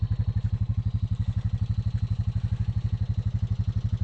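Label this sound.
ATV engine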